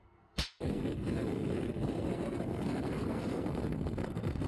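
A sharp bang just under half a second in, then a sudden, very loud, continuous rush of distorted noise, heaviest in the low end, with brief dropouts near the end.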